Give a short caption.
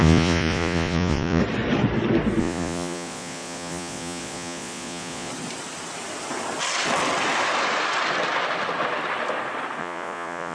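Thunder from a close lightning strike.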